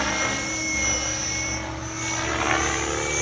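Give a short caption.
Align T-Rex 600E electric RC helicopter in flight: a steady high motor whine under the whoosh of the rotor blades, which rises and falls in pitch several times as the helicopter swoops about and passes by.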